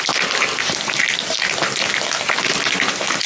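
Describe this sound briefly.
Three-week-old Siberian Husky × Alaskan Malamute puppies eating water-softened kibble from a plate: a dense run of wet smacking, lapping and chewing clicks.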